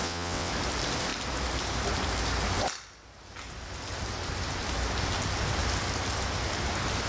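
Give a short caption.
Steady rain.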